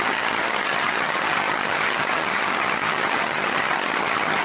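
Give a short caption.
Audience applauding, a long steady round of clapping at an even level throughout.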